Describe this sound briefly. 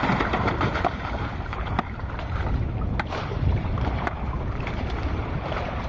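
Wind buffeting the microphone over sea water sloshing against a small wooden outrigger boat, with scattered light knocks and clicks.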